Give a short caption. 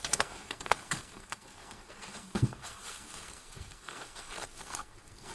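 Plastic net wrap being pulled and peeled off a round hay bale, crinkling, crackling and tearing against the dry hay in a quick, irregular run of rustles.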